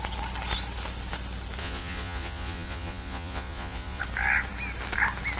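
A few short animal calls in the last second and a half, over a faint steady low hum with scattered light ticks.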